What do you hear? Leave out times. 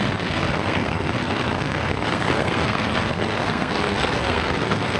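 DJI Phantom quadcopter's electric motors and propellers buzzing, heard close up from the GoPro mounted on the drone.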